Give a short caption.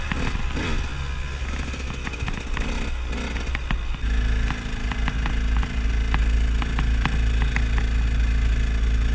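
KTM enduro motorcycle engine while riding.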